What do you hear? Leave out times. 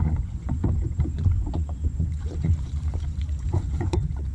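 Fishing kayak afloat, with water lapping and splashing against its plastic hull and irregular knocks on the hull over a steady low rumble.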